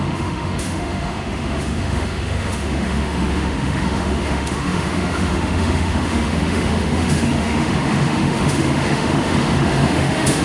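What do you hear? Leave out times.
Locomotive-hauled passenger train pulling into a station: a steady low engine rumble, wheels clicking over rail joints, and a thin high squeal on and off as it slows.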